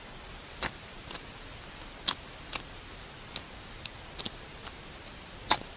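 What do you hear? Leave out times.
Close-miked eating sounds: sparse, irregular wet clicks as rice and sambal-coated sardine are mixed by hand and chewed, over a steady hiss.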